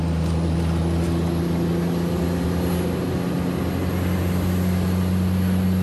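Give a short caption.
Shacman F3000 heavy truck's diesel engine heard from inside the cab, pulling a heavy load. The engine note breaks off and picks up again several times as gears are changed, with short hisses of air.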